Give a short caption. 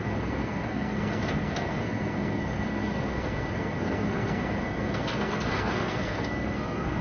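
Demolition excavator with a grapple attachment working: a steady diesel engine and hydraulic drone under a thin high whine, broken by the crash and rattle of debris being pulled down several times.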